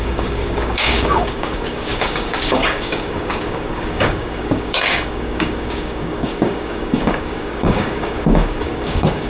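Kitchen counter sounds: scattered clinks and knocks of a mug, spoon and dishes, with one sharp clink about half a second in and a cluster of knocks near the end, over a faint steady hum.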